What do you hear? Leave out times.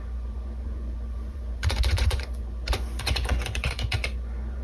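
Typing on a Logitech computer keyboard in short bursts.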